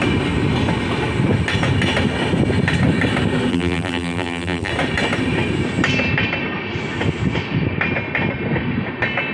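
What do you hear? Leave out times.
Express train of LHB passenger coaches passing close by, its wheels clattering over the rail joints in a steady run of clicks over a continuous rolling rumble.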